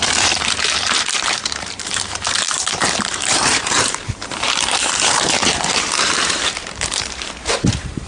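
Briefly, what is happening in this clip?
Unboxing: cardboard box being opened and handled, with tape tearing, plastic wrap crinkling as the wrapped speaker is lifted out, and scattered knocks and taps of the box and packaging.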